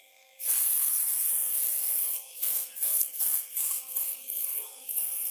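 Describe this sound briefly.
Homemade pressure washer's water jet spraying against a motorcycle's frame and footrest.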